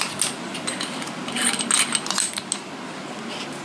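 Sharp metallic clicks and light scraping from a Tank007 TC19 flashlight being handled: a burst of clicks at the start, then a scrape followed by several clicks in the middle.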